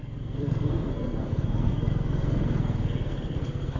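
Motorcycle engine running at low speed, a steady low pulsing hum with street noise around it.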